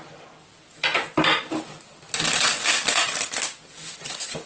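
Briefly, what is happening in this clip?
A deck of tarot cards shuffled by hand, the cards rustling and clicking against each other in a string of short bursts with brief pauses between them.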